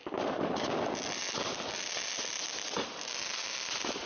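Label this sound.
firework battery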